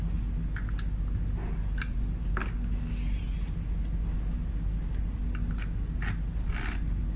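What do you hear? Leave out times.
Hand work on a metal cable-TV amplifier housing and its connectors: scattered sharp clicks and taps of metal parts and tools.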